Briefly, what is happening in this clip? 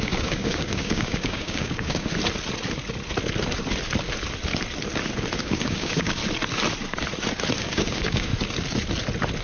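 Mountain bike riding down a rough forest singletrack: continuous tyre noise over dirt, stones and dry leaves, with frequent rattles and knocks from the bike.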